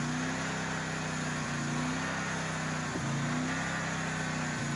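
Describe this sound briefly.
Portable band sawmill's engine running under load as the band blade cuts through a log.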